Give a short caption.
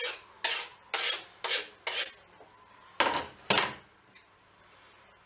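Kitchen knife scraping and tapping minced garlic off a wooden cutting board into a glass bowl of yogurt: a quick run of about ten sharp scrapes and knocks.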